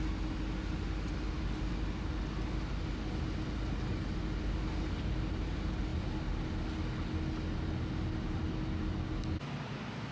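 Car driving, heard from inside the cabin: steady low road and engine rumble with a steady hum. Near the end it cuts off suddenly to a quieter, even outdoor background.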